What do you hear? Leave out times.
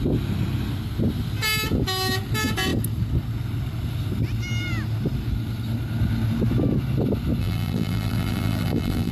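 Fuso dump truck's diesel engine running under load while tipping soil and moving off with the bed raised.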